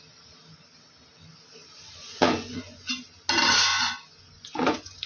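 Metal cooking pots and utensils clattering a few times, starting a little over two seconds in, with a longer noisy stretch of nearly a second in the middle.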